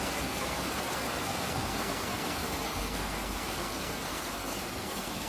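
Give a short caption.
Mountain waterfall, a tall narrow cascade plunging down a rock face onto boulders: a steady rush of falling water.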